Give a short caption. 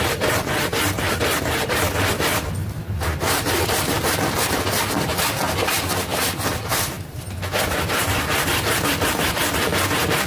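Stiff-bristled hand brush scrubbing a wet, soapy rug in rapid back-and-forth strokes, the bristles rasping through the foamy pile.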